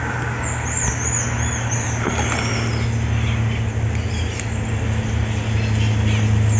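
Africanized honey bee swarm buzzing at the entrance of a wooden hive box: a steady low hum that grows louder toward the end, the colony in busy flight. High chirps come twice, and a single click sounds about two seconds in.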